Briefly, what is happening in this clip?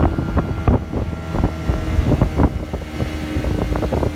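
A small motorboat's engine running steadily under way, with many short knocks throughout.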